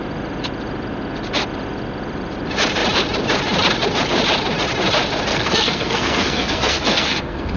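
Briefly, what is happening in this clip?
Plastic stretch wrap crackling as it is pulled off a hand-held roll and wound around a pallet, in two spells of rapid crackling.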